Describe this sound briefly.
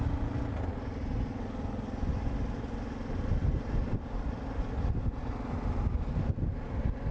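Yamaha XT 660Z Ténéré's single-cylinder engine running on the move.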